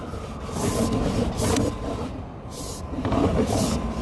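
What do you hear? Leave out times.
Sewer inspection camera's push cable being pulled back and coiled onto its reel.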